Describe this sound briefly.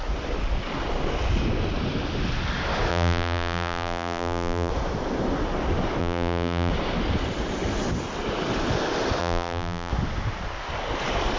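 Small waves breaking and washing up a sand-and-pebble shore.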